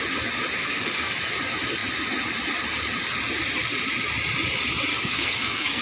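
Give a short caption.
Steady rush of water flowing out of a concrete culvert.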